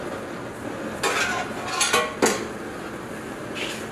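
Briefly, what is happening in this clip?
Metal pans and utensils clattering on a gas range.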